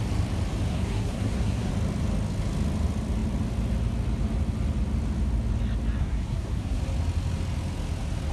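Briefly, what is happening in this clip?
A small propeller plane's engine and propeller droning steadily, heard from inside the cabin during the landing, with a pulsing low beat.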